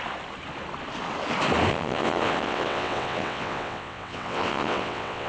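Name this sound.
surf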